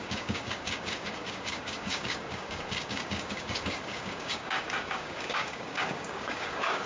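Small stiff-bristled brush scrubbing flux residue off the solder joints of a quadcopter flight controller board: faint, irregular scratchy strokes, a few of them louder in the second half.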